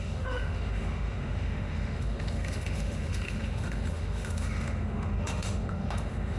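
Ngapi (fermented fish paste) boiling in a pot of water, a soft steady bubbling with a few light clicks about five and a half seconds in.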